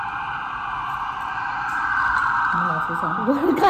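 A steady rushing noise, with a person's voice coming in about two and a half seconds in.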